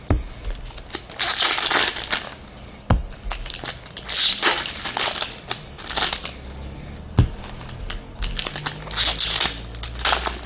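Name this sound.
card pack wrapper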